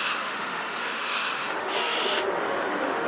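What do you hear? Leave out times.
Jet engine noise from a formation of five AIDC F-CK-1 Ching-kuo (IDF) fighters passing overhead.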